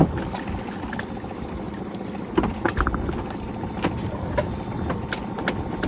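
Sea water splashing and lapping against the side of an inflatable dinghy, with wind on the microphone, as a crab pot is hauled up alongside. Scattered knocks and clicks run through it, the loudest a thump right at the start and a short cluster about three seconds in.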